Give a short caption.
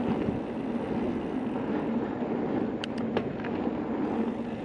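Mountain bike being ridden fast on a gravel and dirt trail: tyres rolling over the surface and wind rushing over the camera's microphone make a steady noise, broken by occasional short knocks from bumps.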